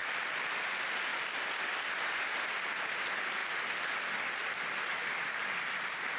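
A large audience applauding steadily, the clapping just starting to die down near the end.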